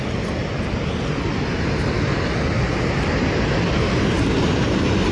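A steady rushing roar with no clear pitch, growing gradually louder.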